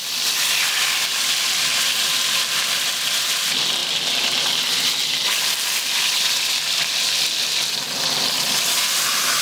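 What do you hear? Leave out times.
Venison roast searing in a shallow layer of hot olive oil in a ceramic-coated cast iron Dutch oven: a steady, loud sizzle as the outside browns into a crust.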